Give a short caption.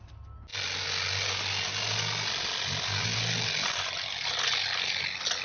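Kress battery hedge trimmer run in a few short bursts with pauses between.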